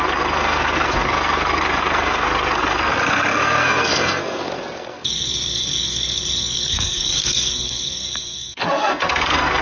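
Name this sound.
tractor engine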